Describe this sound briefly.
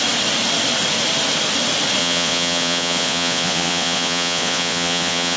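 Steady hiss of moving air in a car spray-paint booth, with a faint high whine held through it.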